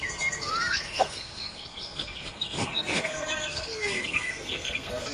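A busy chorus of animal calls: many overlapping high chirps, whistles and short rising and falling calls over a steady outdoor background.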